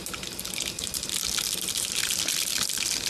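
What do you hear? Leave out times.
Hot cooking oil in a pan sizzling and crackling as something is dropped in.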